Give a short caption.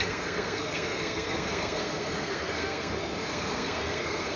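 Handheld gas blowtorch running with a steady hiss, its flame searing tuna cheeks in a pan.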